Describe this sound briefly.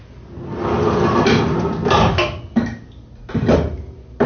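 A table saw's rolling table leaf and its wooden lock block being handled.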